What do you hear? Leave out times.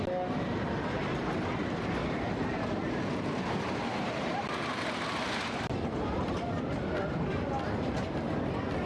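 Wooden roller coaster train running loudly along its wooden track, with riders yelling and screaming.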